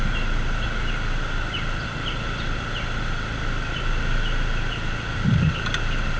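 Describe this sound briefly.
Small scooter engine idling with a steady low hum, under a steady high-pitched drone and many short bird chirps.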